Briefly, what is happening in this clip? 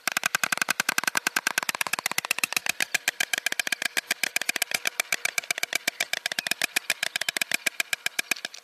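White storks bill-clattering.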